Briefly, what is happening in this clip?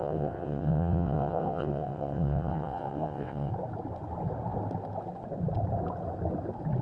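Muffled underwater noise with low gurgling, recorded with the camera submerged, and scattered faint clicks.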